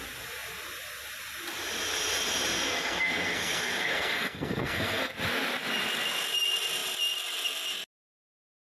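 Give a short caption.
Steady crackling hiss of an arc welder at work.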